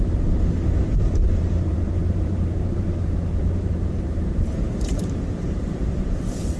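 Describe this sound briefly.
A moving car's engine and tyre noise.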